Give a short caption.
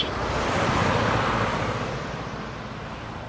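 A small pickup truck passes at speed on a highway.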